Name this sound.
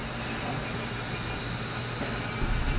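handstand kick-up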